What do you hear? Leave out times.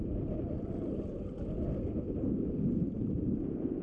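Wind buffeting the microphone aboard an open fishing boat on choppy water: a steady low rumble with no pauses.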